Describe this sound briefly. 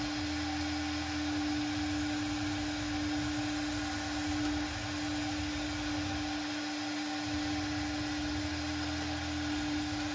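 CNC router spindle spinning up.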